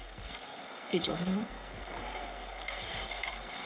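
Sliced onions sizzling in hot oil in a stainless steel pot while being stirred with a wooden spatula, which scrapes and clicks against the pot. The onions are being fried lightly with a little salt to soften them.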